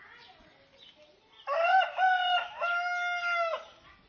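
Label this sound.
rooster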